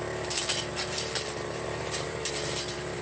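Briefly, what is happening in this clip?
Firman backpack brush cutter engine running steadily under load while its blade cuts through undergrowth and saplings, with frequent sharp ticks and cracks of the blade striking stems and twigs.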